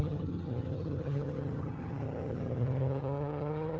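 Nissan GT-R R35's twin-turbo 3.8-litre V6 accelerating away, its note climbing, dropping at an upshift about a second in, then climbing steadily again.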